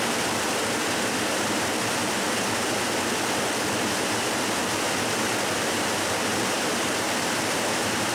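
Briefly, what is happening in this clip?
Waterfall cascading: a steady, unchanging rush of falling water.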